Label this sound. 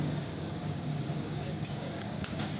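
metal and wood pieces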